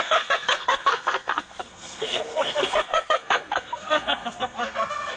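Laughter in rapid, fast-repeating bursts, with a short break about two seconds in.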